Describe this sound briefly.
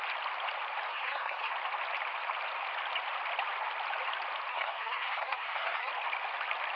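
Shallow stream flowing steadily over rocks and stones, its water splashing and gurgling without a break.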